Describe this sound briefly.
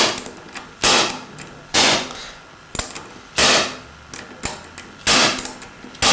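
Asec bump key in a cylinder lock being hit repeatedly with a bump hammer to jump the pin tumblers and bump the lock open.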